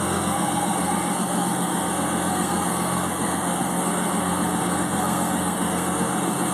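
Engine of a lifted monster truck built on a deuce-and-a-half military truck idling steadily, with a fast, even firing pulse.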